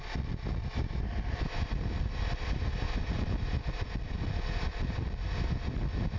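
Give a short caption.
Kawasaki Ninja 400 parallel-twin engine running steadily at road speed, under a heavy, even rumble of wind on the microphone.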